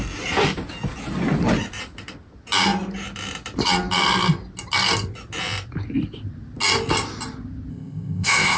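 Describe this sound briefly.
Scattered clicks and knocks from the front of a gaming PC case being handled.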